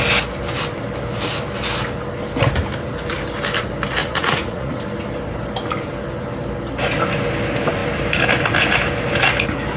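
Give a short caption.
A man eating a toasted chicken cheesesteak sandwich: chewing and wet mouth sounds over a steady hum.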